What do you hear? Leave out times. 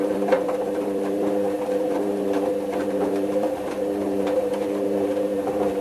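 Hoover Optima OPH714D washing machine in its main wash.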